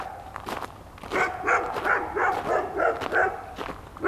Court-St.-Étienne, Belgique - Dogs barking
Parking the car, walking a small path and atrocious dogs barking.